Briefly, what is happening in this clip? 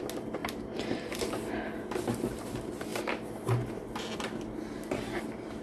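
Handling noise from a doll in its cardboard box.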